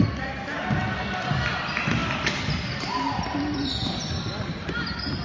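Basketball game in a gym: a basketball bouncing on the court in scattered knocks, with voices calling out over the echo of a large hall.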